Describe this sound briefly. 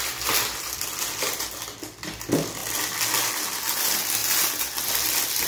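Thin plastic bag crinkling and rustling as it is pulled out of a cardboard box and handled, in a steady stream of irregular crackles.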